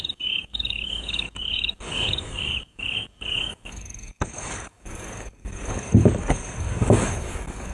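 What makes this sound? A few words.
cricket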